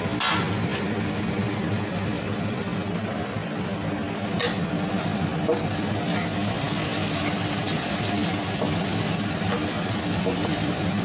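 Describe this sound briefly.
Chopped tomato and onion masala sizzling in hot oil in a pan, with a steady hiss.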